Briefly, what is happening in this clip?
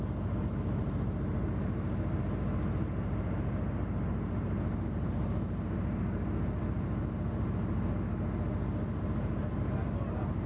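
De Havilland Beaver floatplane's radial piston engine and propeller droning steadily, heard from inside the cabin.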